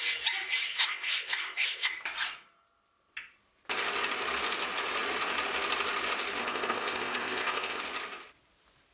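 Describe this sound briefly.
Small metal lathe running while turning a steel rod: a steady machine hum with a few held tones.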